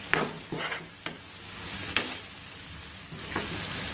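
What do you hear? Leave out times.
Wooden spatula stirring a spiced tomato and onion masala frying in a non-stick pan: a steady low sizzle broken by about six sharp scrapes and knocks of the spatula against the pan.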